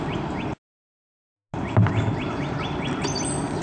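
A small bird repeating a short chirp about three times a second over outdoor ambience. The sound cuts out completely for about a second, then comes back with a sharp knock. A few higher whistled notes follow near the end.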